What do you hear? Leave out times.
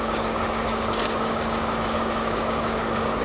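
Steady engine drone with a constant low hum, like an idling railway engine, while train wheels click now and then over the points as the coaches move away.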